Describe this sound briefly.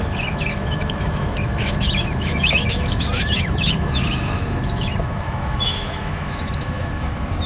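Budgerigars chirping and chattering in quick, short high calls, in two flurries.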